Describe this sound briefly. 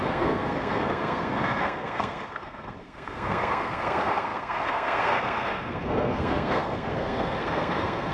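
Wind rushing over the microphone of a camera carried by a skier going downhill, mixed with the hiss and scrape of skis on packed snow.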